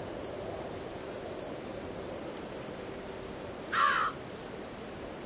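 Steady high-pitched insect drone of bush ambience, with one short call about four seconds in.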